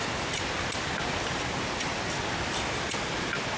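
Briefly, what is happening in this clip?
A run of short, sharp clicks, like small hand-tool work.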